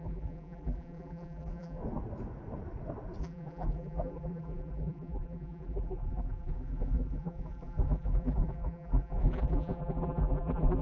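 Low, steady rumble of a car driving, with road noise and wind on the microphone, growing louder near the end.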